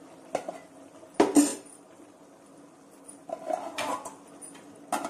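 Steel spatula knocking and scraping against a steel kadai and being set down on a steel plate: about five sharp metallic clinks, the loudest pair about a second in.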